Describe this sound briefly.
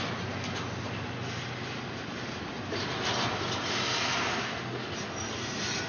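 Intermodal freight train's double-stack container cars and trailer-carrying flatcars rolling past: a steady rumble and rattle of steel wheels on rail, with brief high-pitched wheel squeals coming and going.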